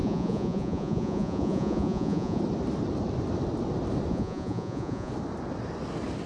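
Sea surf breaking and washing up the sand around the angler's feet, with wind buffeting the microphone in a steady low rumble that eases slightly toward the end.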